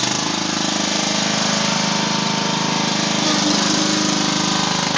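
Small engine of a Magnum MPB 16 concrete buggy running steadily and loudly.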